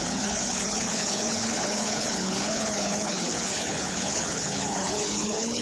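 Several race car engines running at speed together, their pitch rising and falling as they accelerate and back off.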